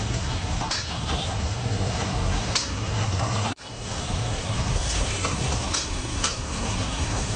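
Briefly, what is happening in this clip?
Roller ice-cream machine's motor-driven frozen drum running with a steady low hum, with scattered small clicks and knocks.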